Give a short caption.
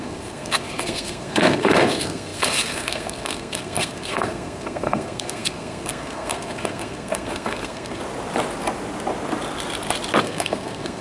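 A trim tool prying plastic push-pin retainers out of a plastic inner fender liner, and gloved hands working them loose: scattered faint clicks, scrapes and creaks of plastic.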